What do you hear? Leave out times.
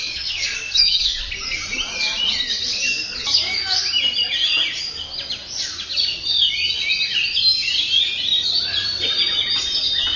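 Several caged songbirds singing at once in competition: a dense, overlapping stream of rapid chirps, trills and short whistles that never pauses.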